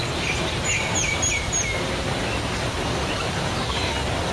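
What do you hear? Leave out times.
Birds calling over a steady outdoor background hum.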